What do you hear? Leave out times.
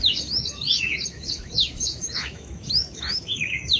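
Small songbirds chirping and twittering busily: a dense run of rapid high notes and quick downward-sweeping calls, over a steady high-pitched insect drone.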